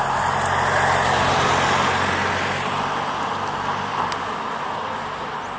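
A road vehicle passing: tyre noise and a low engine hum swell to a peak about one and a half seconds in, then fade away.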